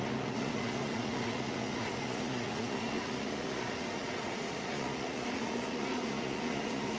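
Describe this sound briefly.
Web-converting test stand running: a steady mechanical hum from its drive and rollers as a nonwoven web feeds through the air-loaded nip rollers.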